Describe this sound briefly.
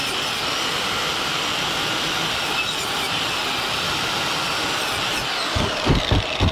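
Electric arc welding on a metal bracket.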